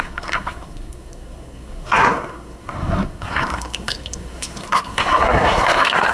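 Wet cooked chickpeas scooped with a wooden spoon from a rice cooker's inner pot and dropped into a plastic colander, a few scoops in turn, with soft squishing and dripping cooking liquid.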